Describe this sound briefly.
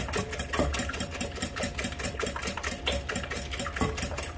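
Wire whisk beating eggs and milk in a bowl.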